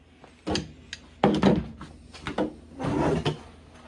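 Handling noise of a person settling at a table: a series of about six knocks and scrapes of a chair and objects on a tabletop, the loudest about one and a half seconds in.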